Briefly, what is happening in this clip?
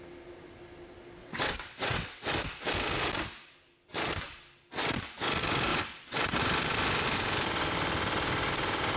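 Pneumatic impact wrench hammering on the stuck cap of a CNG high-pressure gas filter housing clamped in a vise. It starts with a few short trigger blips.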